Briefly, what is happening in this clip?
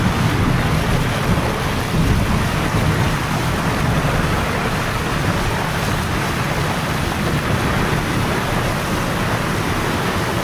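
Steady rushing noise of strong wind and tyres hissing on wet pavement, heard from inside a moving car.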